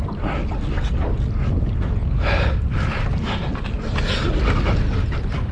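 Wind buffeting the microphone, with water sloshing against the boat's hull in a few short rushes, about two and four seconds in.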